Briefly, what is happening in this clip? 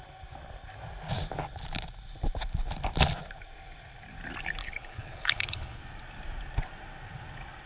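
Water sloshing and gurgling against an underwater camera in irregular bursts, over a low rumble.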